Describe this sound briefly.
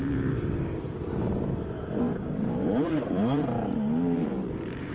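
Motocross bike engine revving up and easing off again and again under hard riding, its pitch climbing and dropping with each burst of throttle and gear change.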